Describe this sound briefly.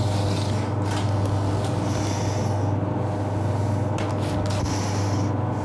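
A plastic scoring blade is drawn lightly across the egg-washed puff-pastry top of a galette, scratching in short strokes with a few faint clicks. Under it runs a steady low hum, and there are short breaths through the nose close to the microphone.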